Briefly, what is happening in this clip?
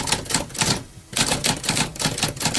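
Typewriter keys clacking in a quick, uneven run of strikes.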